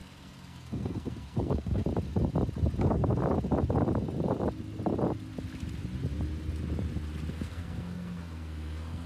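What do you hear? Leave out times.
Vehicle engines idling steadily with a few sharp knocks of recovery gear being handled.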